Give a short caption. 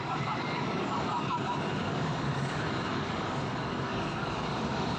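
Steady rumbling din of an indoor theme park, ride machinery and a wash of distant crowd voices, with no single sound standing out.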